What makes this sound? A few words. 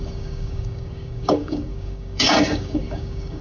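spatula and wok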